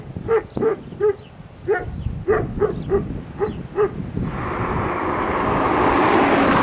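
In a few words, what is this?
dog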